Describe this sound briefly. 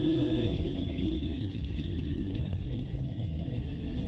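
Kawasaki ZX-10R's inline-four engine heard from on board, pulling away and climbing in pitch under acceleration.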